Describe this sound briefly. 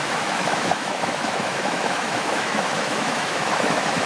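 Muddy stream water rushing over a small cascade, a steady, noisy rush of flowing water.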